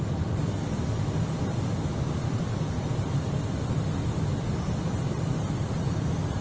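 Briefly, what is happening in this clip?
Airbus A319 cockpit noise on approach: a steady rush of airflow and engine noise, deep and even, with no change in level.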